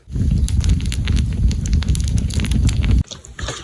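Kitchen knife slicing paneer on a wooden cutting board: a run of sharp, irregular clicks and taps over a steady low rumble. The sound drops off abruptly about three seconds in, leaving softer, quieter sounds.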